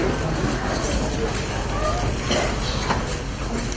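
Shoe footsteps on a hard floor as several people walk past, with a few sharp steps standing out, over low murmuring voices.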